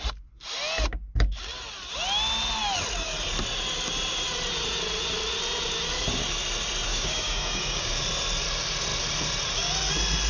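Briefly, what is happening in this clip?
Cordless drill spinning a wire-winder windshield cut-out tool, reeling in the cutting wire to slice through the old windshield's urethane.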